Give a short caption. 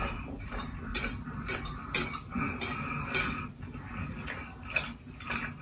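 Metal fork clinking and scraping on a plate of food as bites are picked up.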